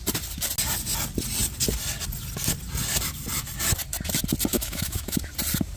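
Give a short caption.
Blade cutting and trimming sculpting foam: a quick, irregular run of short scrapes and clicks as the foam is shaved away.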